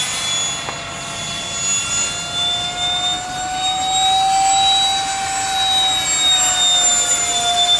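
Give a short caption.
Electric ducted fan of an RC F-35C model jet in flight, giving a steady high-pitched whine.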